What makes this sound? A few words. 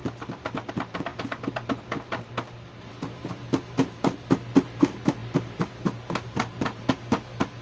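tapping on plastic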